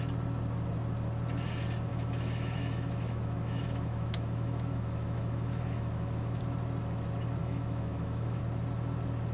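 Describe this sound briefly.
Jeep Wrangler JK's 3.8-litre V6 running steadily at low revs as it crawls over rock.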